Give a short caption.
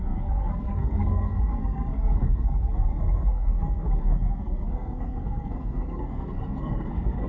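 Electric train running along the track, heard from on board.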